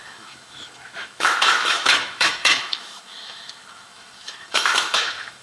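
Paintball marker firing three quick shots about two seconds in, sharp cracks within about half a second. Around them are two stretches of rushing, hissing noise, one just before the shots and one near the end.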